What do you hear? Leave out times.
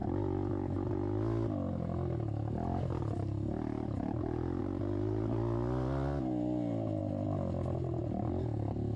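Honda CRF150F four-stroke single-cylinder dirt bike engine, exhaust with the stock baffle removed, ridden hard.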